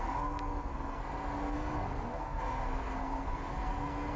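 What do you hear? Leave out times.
BMW M140i's tuned turbocharged 3.0-litre straight-six at full throttle on track, its note rising in steps through the up-shifts.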